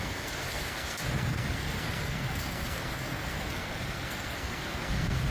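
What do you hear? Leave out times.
Steady rain falling on the town's roofs and streets, a continuous hiss with sharp drips ticking close by now and then. A few low rumbles swell and fade.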